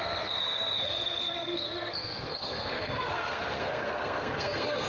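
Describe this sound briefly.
Live basketball game sounds in a large echoing gym: a ball bouncing on the hardwood court, short high sneaker squeaks, and overlapping voices of players and spectators calling out.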